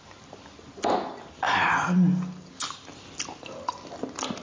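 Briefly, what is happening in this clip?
Close-miked eating and drinking mouth sounds: scattered lip smacks, chewing clicks and swallows as sips of orange juice are taken from a glass.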